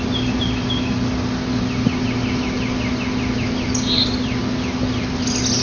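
Small songbirds chirping: a fast run of about five quick falling notes a second through the middle, with a few high, thin calls later, over a steady low hum.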